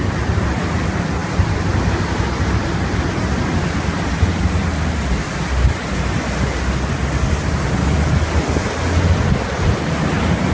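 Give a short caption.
Storm surf crashing over a sea wall in heavy rain and strong wind: a steady, loud rushing noise, with uneven low thumps of wind buffeting the microphone.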